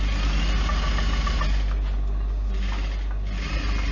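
Global industrial sewing machine stitching through faux leather, its needle working in rapid strokes over a steady low motor hum, in short runs with brief pauses.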